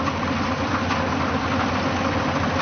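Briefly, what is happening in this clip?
Yanmar AW82GV rice combine harvester running steadily while cutting and threshing rice, its engine and machinery making a loud, continuous mechanical noise.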